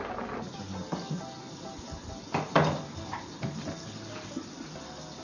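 Water running steadily in a kitchen, a rushing hiss, with a few light clinks of dishes.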